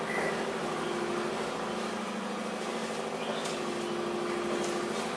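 Steady mechanical hum with constant tones over an even hiss, and a few faint clicks in the second half.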